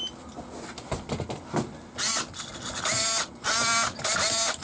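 Steering servo of a Tamiya GF-02 radio-control chassis whirring in a run of short bursts, its pitch bending up and down, as the steering is worked back and forth from the transmitter. The bursts start about one and a half seconds in.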